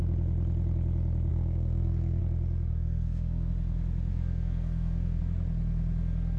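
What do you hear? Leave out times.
Nissan SR20DET turbocharged four-cylinder idling steadily through a large single-tip aftermarket exhaust, with no revs.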